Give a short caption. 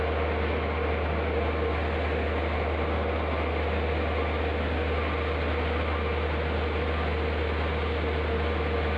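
A ferry's engines and machinery drone steadily: a deep hum with a steady higher tone over an even rushing noise, unchanging throughout.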